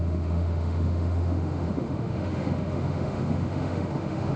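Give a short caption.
Traffic heard from close behind a heavy truck on a downhill road.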